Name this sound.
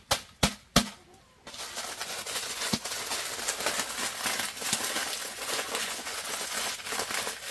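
knife chopping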